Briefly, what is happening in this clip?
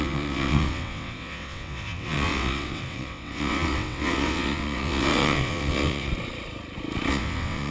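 Dirt bike engine revving up and down over and over as it is ridden hard through rough trail. Repeated sharp knocks and clatter run through it.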